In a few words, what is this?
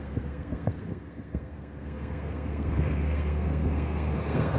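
car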